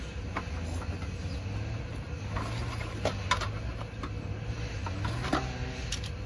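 Scattered light clicks and knocks of camp gear being handled by a stove, over a low steady rumble.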